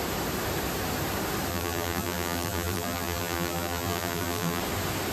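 A steady, even rushing noise with no pitch or rhythm, like static or rushing water.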